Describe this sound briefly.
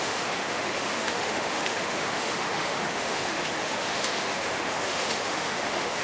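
Steady rain falling, an even soft hiss with scattered individual drop taps.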